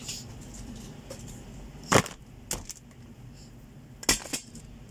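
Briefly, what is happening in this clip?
Boxed goods and packets being set down and packed into a cardboard carton: a few sharp knocks and taps.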